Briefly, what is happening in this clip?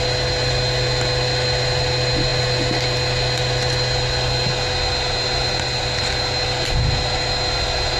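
Steady electrical hum and hiss with a faint high tone, broken by scattered sharp clicks and taps of a prying tool and card against a Nokia 7.2's back cover.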